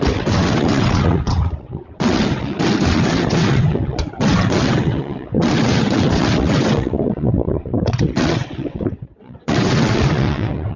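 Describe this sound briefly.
Fireworks display.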